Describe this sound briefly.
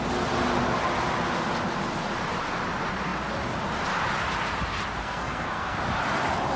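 Steady rush of highway traffic passing below a footbridge, with engine hum from a truck and cars, swelling a little as vehicles go by.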